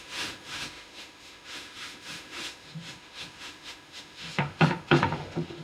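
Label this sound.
brushing wood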